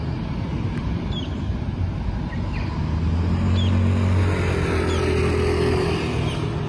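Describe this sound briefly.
A motor vehicle passes by.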